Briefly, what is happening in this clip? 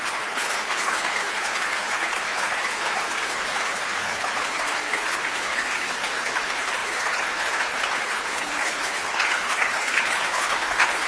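Large audience applauding.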